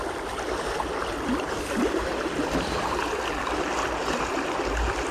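Creek water running steadily.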